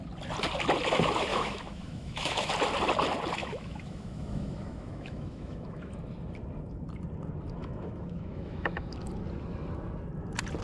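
A weakfish thrashing in a landing net at the water's surface, making two bursts of splashing in the first few seconds, followed by quieter water movement and a few light knocks as the fish is handled.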